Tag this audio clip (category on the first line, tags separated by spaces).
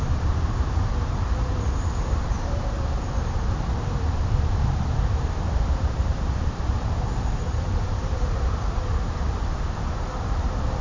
Soundscapes > Nature
raspberry-pi alice-holt-forest field-recording phenological-recording natural-soundscape soundscape meadow nature